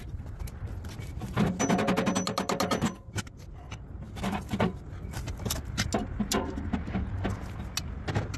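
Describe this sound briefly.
Galvanized sheet-metal blower housing of a rooftop AC unit being hammered and handled during scrapping.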